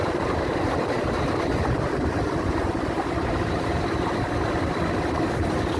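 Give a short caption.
Car engine running with steady road and tyre noise as the car drives slowly through town streets, with a low rumble underneath.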